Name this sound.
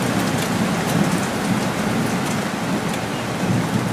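rain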